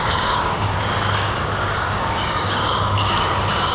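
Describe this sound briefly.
Short bird calls repeated many times at uneven intervals.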